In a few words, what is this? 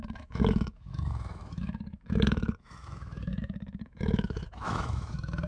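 animals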